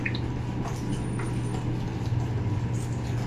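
A metal spoon stirring a thick spice marinade in a stainless steel bowl, clicking once sharply at the start and then ticking faintly against the bowl a few times, over a steady low hum.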